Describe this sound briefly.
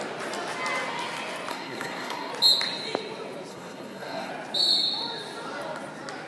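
A referee's whistle blown in three short, shrill blasts.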